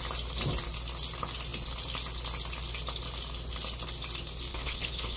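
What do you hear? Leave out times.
Beef pieces sizzling in hot oil in a cast-iron skillet: a steady hiss with scattered small crackles and pops.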